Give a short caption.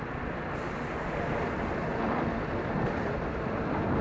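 Steady rush of road noise from a moving motorbike: wind and engine running at an even cruise.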